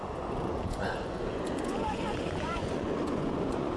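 Wind buffeting the microphone over the roar of surf breaking on the beach, a steady rushing noise that grows slightly louder.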